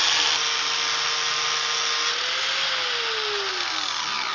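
Angle grinder with a cut-off wheel cutting through a steel tube with a loud, steady scream. Near the end its pitch falls away as the grinder winds down.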